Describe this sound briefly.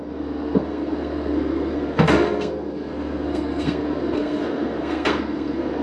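Electric arc welding on a sheet-steel tractor nose cone.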